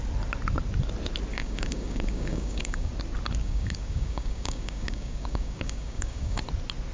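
Fingers picking and pulling at fluffy white fibre held against the microphone: a steady run of small, irregular crisp crackles and clicks over a low rumble.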